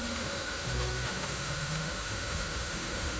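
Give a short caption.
Water spraying steadily from an overhead rain shower head in an even hiss, splashing over hair being rinsed under it.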